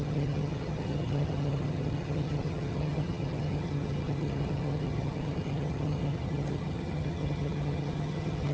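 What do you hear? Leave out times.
Embraer E175's GE CF34-8E turbofan engines heard from inside the cabin, running at a steady idle.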